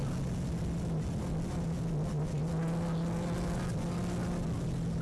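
Peugeot 205 GTI rally car's four-cylinder engine running hard, heard loud from inside the cabin. Its pitch eases slightly at the start, then holds steady, over a low rumble.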